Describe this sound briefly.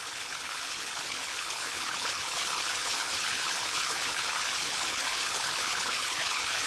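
Steady rain falling, a dense even hiss of drops.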